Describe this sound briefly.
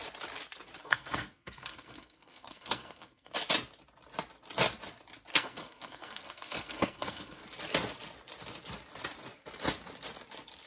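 Clear plastic bags crinkling and bagged plastic kit sprues clicking and knocking on the work surface as they are handled, in irregular bursts.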